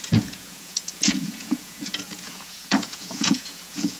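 Scattered clicks and soft knocks, with one sharp thump about a third of a second in and smaller knocks spread through the rest.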